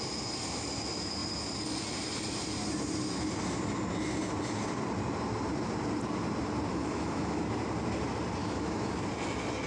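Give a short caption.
Hong Kong MTR M-Train, a Metro-Cammell electric multiple unit, running at speed through a tunnel, heard inside the passenger car as a steady loud rumble of wheels on rail.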